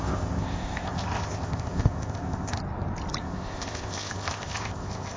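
A trout thrashing in a landing net at the water's surface, the water splashing and sloshing in quick, irregular bursts over a steady low rumble.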